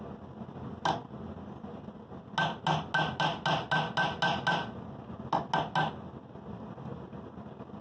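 Small ball-peen hammer tapping the metal wipers of an Athearn model-locomotive motor clip flat against the anvil of a bench vise, flattening them so they no longer touch the frame. A single tap, then a quick run of about ten taps at roughly four a second, three more, and another run starting near the end.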